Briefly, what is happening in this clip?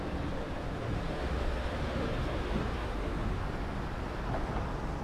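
Street ambience: a continuous noise of passing road traffic, with a deep rumble that swells and fades.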